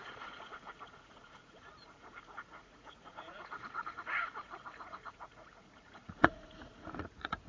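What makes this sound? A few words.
kayak handling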